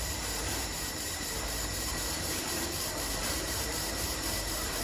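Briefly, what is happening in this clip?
Handheld IPG LightWELD XR laser welder with wire feed running a weld bead on a stainless steel exhaust tube: a steady high whine over a hiss, with spatter from the weld pool.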